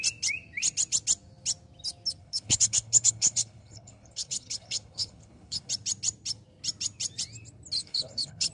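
Young sunbird (the 'kowul' of Indonesian bird keepers) singing in full voice: rapid runs of sharp, high, ticking chirps, several a second, broken by short pauses, with a few brief whistled notes sliding up and down.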